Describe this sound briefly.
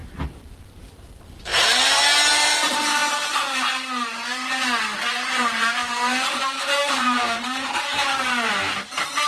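Knocks and clatter of hand work on the boat's cabinetry.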